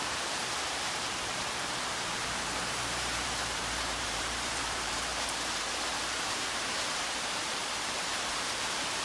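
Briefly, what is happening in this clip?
Heavy tropical rain pouring down in a steady, dense hiss.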